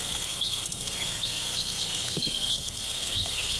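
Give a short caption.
Field ambience of insects and birds.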